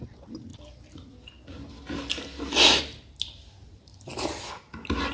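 A person chewing a mouthful of rice and spicy mutton curry eaten by hand, with wet mouth noises and fingers scraping the wooden plate. A louder breathy rush comes about two and a half seconds in, and two more smaller ones near the end.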